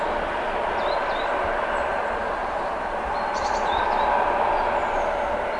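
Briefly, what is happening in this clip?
Pair of coupled V100 diesel locomotives running light at a distance.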